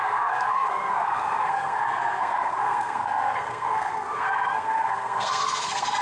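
A flock of common cranes calling in flight overhead: many trumpeting calls overlapping into a continuous chorus.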